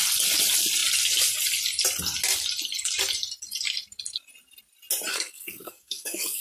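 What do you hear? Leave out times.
Potato chunks frying in hot mustard oil in a kadai, a steady sizzle, with a spatula knocking and scraping against the pan as they are stirred.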